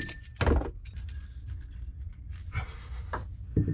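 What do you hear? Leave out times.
Bronze pipe fittings being handled and screwed onto an exhaust through-hull: irregular scraping, rubbing and clinking of metal on metal and against wood, over a steady low rumble.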